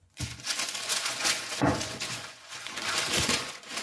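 Parchment paper crinkling and rustling as the top sheet is handled and peeled back off rolled-out dough. A single sharp knock about one and a half seconds in, the loudest sound, as the wooden rolling pin is set down on the counter.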